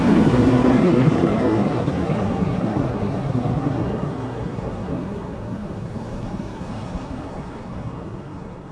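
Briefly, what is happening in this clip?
A vehicle passing on the paved highway.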